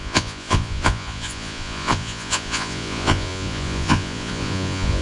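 Estwing camp hatchet chopping a notch into a wooden pole resting on a stump: a series of sharp wood strikes at an uneven pace, about seven in all, roughly one every half second to a second.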